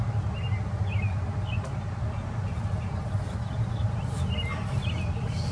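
Small songbirds chirping: short, quick chirps scattered through, over a steady low background rumble.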